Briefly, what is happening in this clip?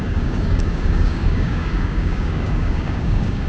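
Steady low rumble of road traffic from a street alongside, with no single vehicle standing out.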